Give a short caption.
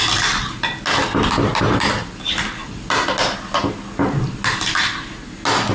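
A spoon stirring and scraping a thick hung-curd and cream-cheese mixture in a glass bowl.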